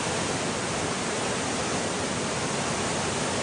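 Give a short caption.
Steady rush of a waterfall and the rocky stream below it.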